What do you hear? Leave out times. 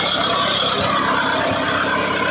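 Kubota MU5501 tractor's four-cylinder diesel engine idling steadily.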